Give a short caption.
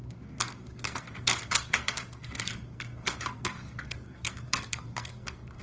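Computer keyboard keys clacking in irregular bursts as two babies slap and press at them with their hands.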